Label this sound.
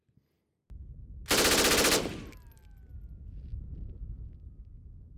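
machine gun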